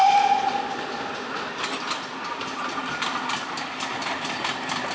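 A steam train's whistle, one held note that fades out about one and a half seconds in. Then the train rolls along the track with a steady rumble and the clickety-clack of wheels passing over rail joints.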